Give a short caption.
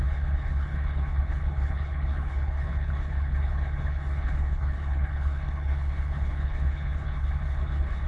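Rotax 912 four-cylinder engine of a PS-28 Cruiser light aircraft running at a steady speed, heard from inside the cockpit as a constant low drone.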